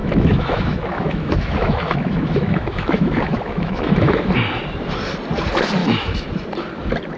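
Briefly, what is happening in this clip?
Kayak paddling: a paddle's blades dip into and splash the water in irregular strokes, with water sloshing against the hull.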